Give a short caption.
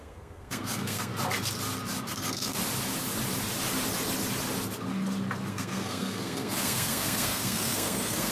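An aerosol spray can hissing in long bursts as a coat is sprayed onto a wooden model airplane, after a few faint clicks.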